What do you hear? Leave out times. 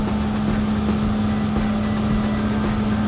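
Cotton candy machine running, its spinning head giving a steady motor hum with a constant low tone under a whirring noise.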